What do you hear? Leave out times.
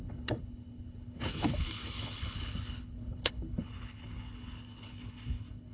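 Fishing tackle handled in a kayak.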